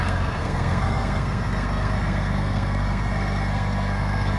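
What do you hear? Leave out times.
Case 4890 tractor's Scania 300 hp diesel engine running steadily.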